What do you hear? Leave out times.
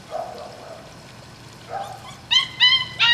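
Month-old Šarplaninac puppies whining and yipping in short, repeated cries, some low and some high-pitched.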